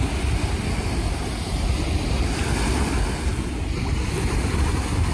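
Small waves breaking and washing up on the shore in a steady surf wash, with wind rumbling on the microphone.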